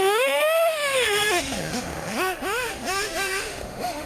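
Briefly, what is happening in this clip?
Nitro-fuelled LRP ZR.30 two-stroke glow engine in a Team Associated RC8 1/8-scale buggy, driven on and off the throttle.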